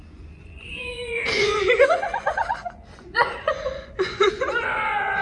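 Laughter breaking out about one and a half seconds in, in choppy, wavering bursts that carry on to the end.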